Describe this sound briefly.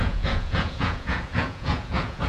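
Industrial steam locomotive working away.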